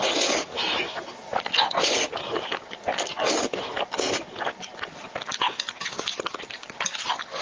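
Close-miked noodle slurping and chewing: about five short hissing slurps as saucy noodles are sucked in, with wet chewing and mouth clicks between them.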